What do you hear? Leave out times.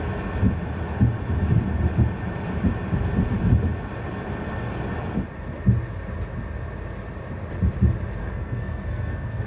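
Renfe Alvia train heard from inside a passenger carriage: a steady low running rumble with irregular knocks from the wheels over rail joints and points. The train is slowing into a station, and the rumble quietens in two steps.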